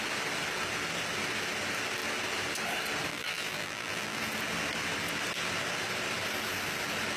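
Steady rush of air from a cooling fan running, with a few light clicks and one sharper knock about three seconds in.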